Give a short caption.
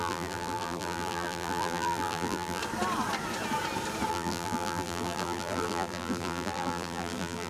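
Steam traction engines hissing steam, with people talking nearby.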